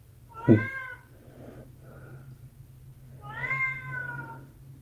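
A domestic cat meowing twice: a short call about a second in, then a longer, drawn-out meow near the end.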